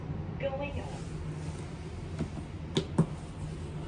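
Otis scenic glass elevator car travelling in its shaft: a steady low hum, with a few sharp clicks near the end, the loudest about three seconds in.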